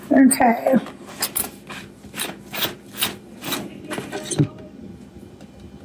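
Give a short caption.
Handling a plastic personal blender cup full of egg batter.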